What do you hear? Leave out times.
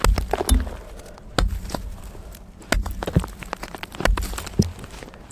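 Hatchet chopping into lake ice.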